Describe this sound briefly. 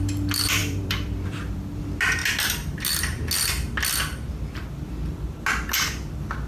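Hand ratchet clicking in quick runs with short pauses while running down the nuts on an air-cooled VW engine case, snugging them in a crisscross pattern before final torque.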